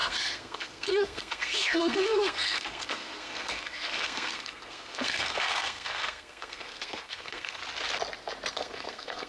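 Brief urgent voices at the start, then scuffling and rustling of leaves and clothing as a wounded man is dragged into bushes, with many scattered clicks and crackles.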